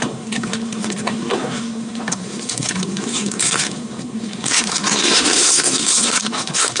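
Trading cards being handled with scattered light clicks. Then, over the last few seconds, a foil-wrapped Bowman baseball card pack crinkling loudly as it is torn open.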